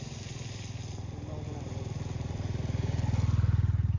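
A small engine running with a low, fast chugging, growing steadily louder until near the end and then beginning to ease off.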